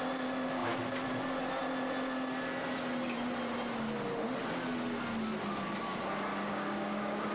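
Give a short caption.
Volkswagen Vento VR6's six-cylinder engine under racing load, heard from inside the cabin, its pitch climbing and dropping with throttle and gear changes.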